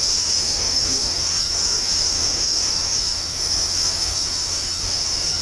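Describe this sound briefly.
Steady, high-pitched chorus of forest insects holding an even drone.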